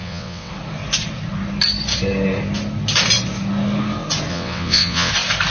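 Kitchen scissors snipping the hard pointed tips off siput sedut (mangrove snail) shells. There are several sharp crunching clicks, roughly a second apart, with shells clinking against a metal bowl.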